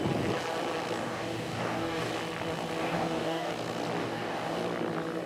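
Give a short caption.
Air ambulance helicopter running loud and steady as it hovers low and descends to land on a beach, its rotor and turbine engines making a level, pitched hum over a rushing noise.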